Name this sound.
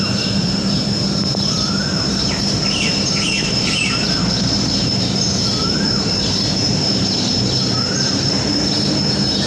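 bird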